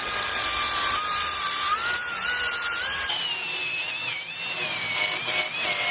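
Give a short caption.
Cordless drill whining as a twist bit bores into the wooden side of the sled.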